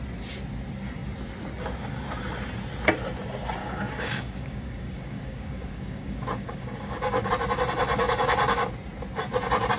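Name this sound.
model airplane part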